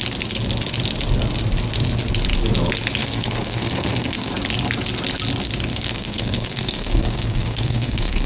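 Water running and splashing steadily as it drains off a tiled balcony surface through the slots of the edge profile into the drainage gutter.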